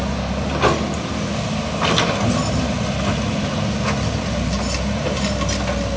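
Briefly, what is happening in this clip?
Caterpillar tracked excavator's diesel engine running steadily under load as it digs and swings, with a few sharp knocks and clatter as the bucket drops earth into the steel bed of a dump truck.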